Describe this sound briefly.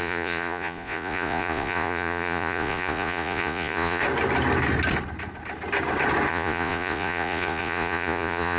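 Old hit-and-miss gas engines running with a fast, steady mechanical clatter.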